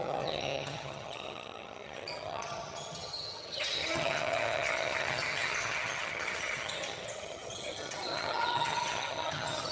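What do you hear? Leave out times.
Basketball game in a large indoor gym: the ball bounces on the court and players' voices call and shout, echoing in the hall.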